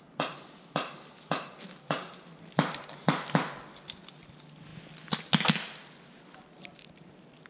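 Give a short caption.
Paintball marker firing about ten single shots at an uneven pace, the last three in a quick burst, each a sharp pop of compressed air.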